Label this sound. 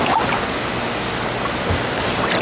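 water splash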